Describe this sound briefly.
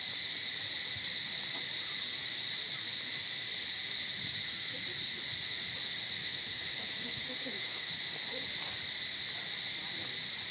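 A steady, high-pitched chorus of forest insects droning without a break.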